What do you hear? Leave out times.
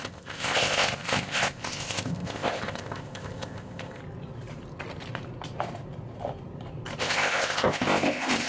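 Crinkly plastic and foil wrapping of an LOL Surprise doll ball crackling and tearing as it is unwrapped by hand, in two long bursts with quieter crinkles between.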